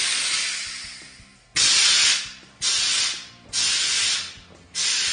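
Compressed air hissing through the air-ride valves of a bagged Chevy S10 as the bags are cycled: one long hiss that slowly fades, then four shorter sharp hisses about a second apart.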